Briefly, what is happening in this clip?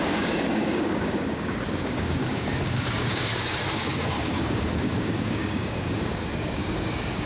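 Double-stack container freight train rolling past: a steady rumble and clickety-clack of the cars' wheels on the rails.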